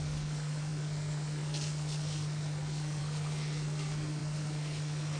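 A steady low hum over faint hiss, with a few soft swishes of a watercolour brush on paper about one and a half seconds in.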